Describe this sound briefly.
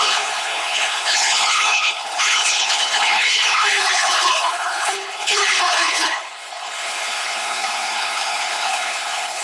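Router running in a homemade router table while 2x6 tongue-and-groove decking is fed past the bit to recut its groove.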